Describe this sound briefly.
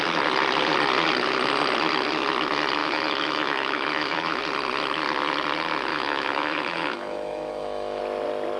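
Air-powered stone-working tool running hard against a granite block: a loud, dense, steady noise.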